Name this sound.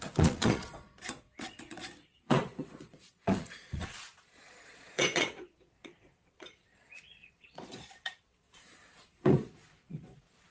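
band saw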